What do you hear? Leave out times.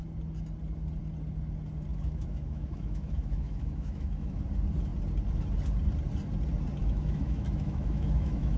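Cabin noise aboard a Boeing 737-900ER on landing: the steady rumble of its CFM56 engines and airflow eases off.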